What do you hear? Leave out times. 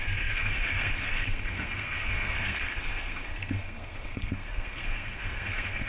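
Specialized Stumpjumper mountain bike rolling down a wet, stony trail.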